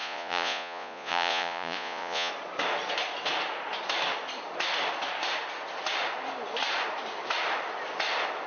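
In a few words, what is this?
hammer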